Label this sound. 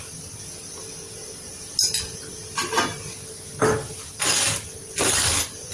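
spatula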